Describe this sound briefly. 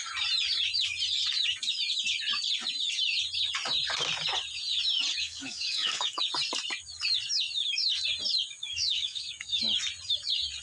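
Native chickens foraging: chicks peep rapidly and almost without pause.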